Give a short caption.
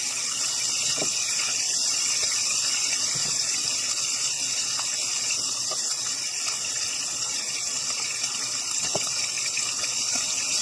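Flour-dusted sardines shallow-frying in oil in a frying pan, a steady sizzle.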